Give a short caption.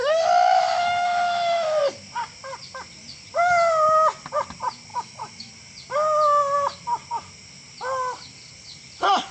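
A person's high-pitched shrieks and wailing cries: a sharp yelp.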